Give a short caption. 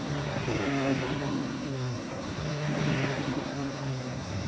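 Vax Commercial VCU-03C upright bagged vacuum cleaner running while pushed back and forth over carpet.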